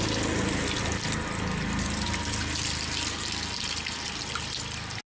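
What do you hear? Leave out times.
Water running and splashing over fish fillets in a steel plate as they are rinsed and rubbed by hand, the spill hitting a concrete floor.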